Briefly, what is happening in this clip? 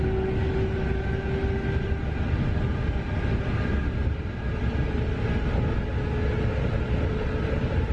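Inside a carriage of an EN71 electric multiple unit picking up speed.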